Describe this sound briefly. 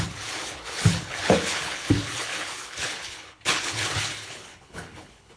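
A large Carraro 047702 seal being handled by hand on a paper-covered table: rustling and rubbing, with scattered light knocks and thuds as it is picked up, turned and set down.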